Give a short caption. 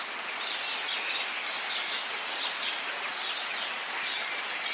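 Nature ambience: a steady watery hiss.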